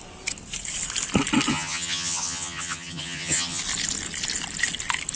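A few light knife clicks from peeling a beetroot, then, about a second in, a steady stream of water poured into an iron kadai full of vegetables, splashing and trickling over them.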